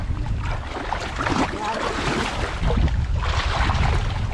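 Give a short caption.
Wind buffeting the microphone over water splashing and sloshing as a net is worked through a shallow creek.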